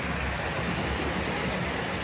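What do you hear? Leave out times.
Steady running noise of model railway trains on the layout, with the hum of small electric motors and wheels on the track.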